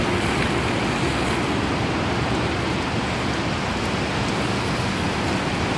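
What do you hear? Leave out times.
City traffic in the rain: car tyres hissing over soaked pavement and engines passing through the intersection, over a steady wash of rain and wet-road noise.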